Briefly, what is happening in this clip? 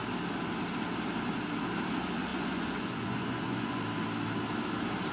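JCB 3DX backhoe loader's diesel engine running steadily under load as the backhoe arm digs wet earth.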